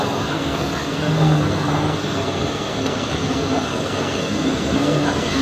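Indistinct voices over a steady, dense background noise, like an outdoor crowd with a mechanical rumble behind it; no words come through clearly.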